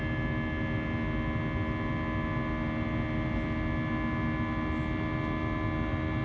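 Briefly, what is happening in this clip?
Airbus A320 engines and rushing air heard from inside the cabin during the climb: a steady, loud drone of many whining tones over a low rumble.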